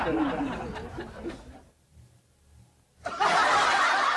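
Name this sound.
laughter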